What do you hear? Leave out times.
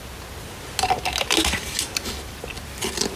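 A plastic water bottle crinkling and clicking as it is handled during a drink.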